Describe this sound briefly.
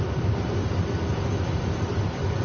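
Steady, deep rumble of an Airbus A320 full flight simulator's cockpit sound: simulated engine and airflow noise on approach with the thrust levers almost at idle.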